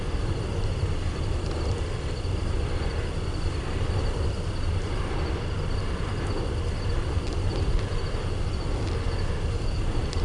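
Outdoor night ambience: a steady low rumble under a constant high chirring of night insects, with a few faint ticks.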